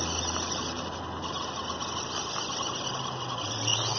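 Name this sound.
RC crawler motor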